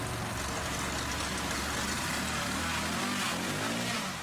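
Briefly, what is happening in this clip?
Airboat engine and propeller running loud and steady.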